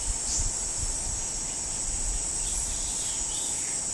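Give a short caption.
Steady high-pitched drone of insects in the trees.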